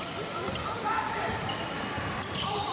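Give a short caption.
Live gym audio of a basketball game: a ball bouncing on the hardwood court amid players' and spectators' voices calling out, with echo from the large hall.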